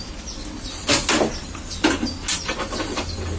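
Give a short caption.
Hands working on the sheet-metal housing of a Bauknecht appliance: scattered light clicks and knocks.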